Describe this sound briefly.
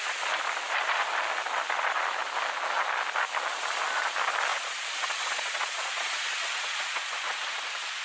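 Ocean surf washing up a sandy beach: a steady hiss of breaking waves and foam.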